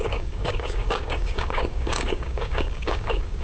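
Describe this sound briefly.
A person chewing and crunching mouthfuls of lettuce-wrapped stir-fried rice vermicelli with fried tofu, a steady run of crisp crunches and smacking bites.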